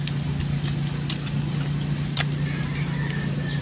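A steady low hum with a few short, sharp clicks, the loudest about two and a half seconds in, as the bicycle's handlebar and brake lever are handled.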